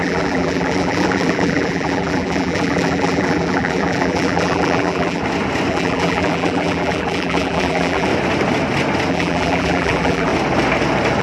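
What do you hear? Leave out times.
Candlenut sorting sieve running: a steady, dense rattling clatter of candlenuts tumbling over its motor-driven pipe-bar screen.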